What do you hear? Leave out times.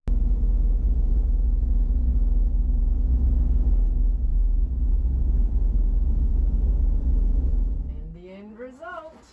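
Motorhome driving on the highway, heard from the cab: a steady low rumble of engine and road.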